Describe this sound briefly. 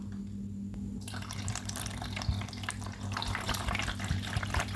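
Hand rubbing and sanding on a small die-cast metal model car part: dense, irregular scratchy strokes.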